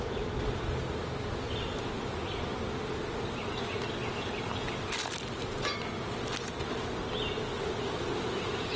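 Honeybees buzzing steadily around an open hive, a dense continuous hum. A few sharp knocks and scrapes come about halfway through.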